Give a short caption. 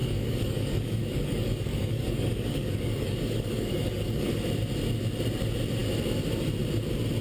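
Steady rush of airflow over the canopy in the cockpit of a Schempp-Hirth Mini Nimbus sailplane in gliding flight. Under it runs a faint tone that slowly sinks and rises in pitch, the variometer's audio signalling sink and lift.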